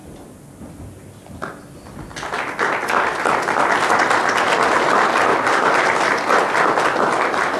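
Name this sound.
applause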